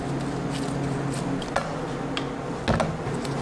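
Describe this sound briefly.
Gloved hands kneading coarsely ground raw beef in a large steel bowl.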